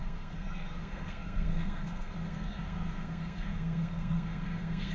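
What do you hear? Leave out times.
Tyne & Wear Metro electric train running at steady speed, heard from the driver's cab.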